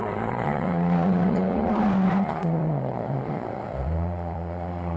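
Off-road 4x4 SUV engine revving hard under load in a water-filled mud pit. The pitch rises about a second in, holds high at its loudest, then falls away; it rises again near the end and drops back.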